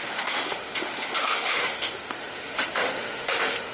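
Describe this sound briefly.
Irregular clattering and scraping of hard objects: about half a dozen short bursts at uneven intervals.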